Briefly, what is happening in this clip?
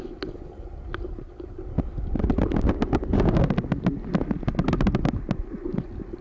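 Muffled rush of river water heard underwater.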